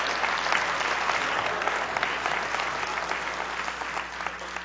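Congregation applauding: many hands clapping together, dying away near the end.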